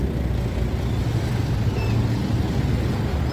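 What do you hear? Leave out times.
Steady low rumble of slow, jammed traffic, with truck and motorcycle engines running close by.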